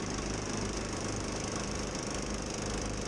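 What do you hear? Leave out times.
Husqvarna ST227P two-stage snow blower running steadily under load, its single-cylinder engine working as the auger and impeller take in and throw snow, over a constant high hiss.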